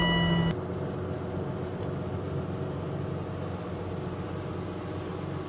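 Aston Martin DB9's V12 idling steadily just after start-up, heard from inside the cabin. A high steady tone stops about half a second in, and the engine settles into a quieter, even idle.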